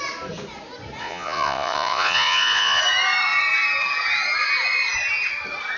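A crowd of children shouting and cheering, many high voices overlapping. The noise swells about one and a half seconds in and eases off near the end.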